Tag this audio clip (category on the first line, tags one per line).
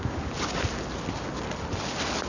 Sound effects > Human sounds and actions
foot
footsteps
grass
leaves
park
steps
walk
walking